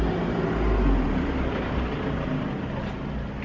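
A van's engine running: a steady low rumble with a hiss over it, easing off slightly toward the end.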